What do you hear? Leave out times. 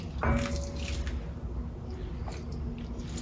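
Soup being ladled from an enamelled pot into a bowl: liquid pouring and dripping, with three sharp knocks of the ladle against the pot, over a low steady hum.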